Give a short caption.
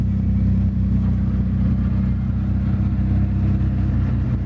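Renault Clio V6 Trophy race car's mid-mounted 3-litre V6 running.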